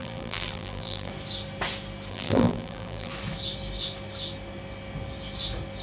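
Tomato sauce bubbling in a pan, with short pops and soft splashes as stuffed courgette rings are set into it, and one louder knock about two and a half seconds in. A bird chirps repeatedly in short phrases in the background.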